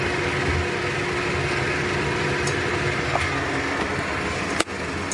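Coca-Cola fizzing and bubbling as it heats around chicken wings in a stainless steel frying pan, over a steady low hum. The sound breaks off briefly about four and a half seconds in.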